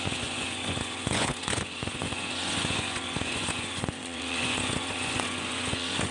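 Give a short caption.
Two-stroke petrol brush cutter running at high revs, its blade cutting through grass and weeds.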